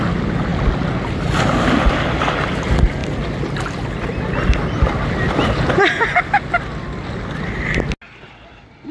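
Wind buffeting the microphone over shallow sea water lapping around a paddleboard. About six seconds in there is a brief burst of a person's voice, and the sound drops away abruptly near the end.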